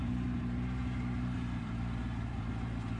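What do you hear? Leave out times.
Polaris RZR side-by-side's engine running steadily while driving a dirt trail.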